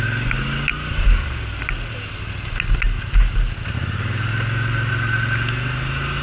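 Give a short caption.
Polaris Sportsman 850 ATV's twin-cylinder engine running, its pitch rising and falling again and again as the throttle is opened and closed over rough ground.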